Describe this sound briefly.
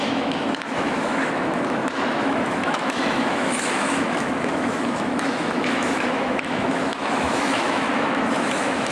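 Ice hockey play: skates scraping on the ice, with sticks and the puck knocking and thudding at intervals, under a steady low hum and voices from the crowd and bench.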